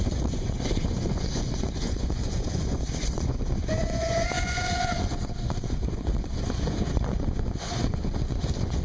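Steam locomotive whistle giving one short blast of just over a second, stepping up slightly in pitch partway through. Behind it are the steady rumble of the narrow-gauge steam train running and wind buffeting the microphone at the open carriage window.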